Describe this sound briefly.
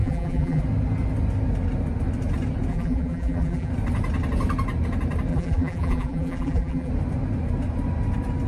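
Interior of a Volvo B5TL double-decker bus on the move, its four-cylinder diesel engine running steadily under the road rumble.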